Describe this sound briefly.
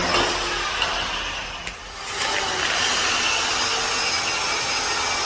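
Blade 200 SRX electric RC helicopter's motor and rotor blades whining steadily in flight.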